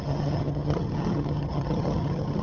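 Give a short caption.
Suzuki RM-Z450 four-stroke single-cylinder motocross bike ridden hard, its engine revving up and dropping back over and over as the rider works the throttle and gears, heard close up from the rider's helmet.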